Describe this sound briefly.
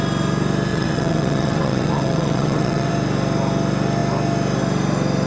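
Small engine of a ride-on shed mover running steadily under load while the machine carries a chicken coop on its hydraulic lift.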